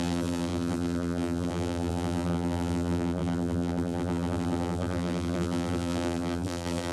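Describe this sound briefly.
Steady low mechanical hum.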